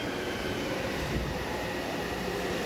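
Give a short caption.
Taipei Metro steel-wheel high-capacity trains running through the station as two trains pass each other: a steady rumble of wheels on rails with a faint motor whine.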